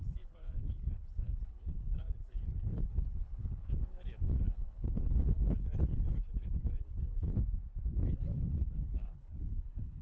Columbus College of Arts & Design, walking two blocks south to get a sandwich
OH, USA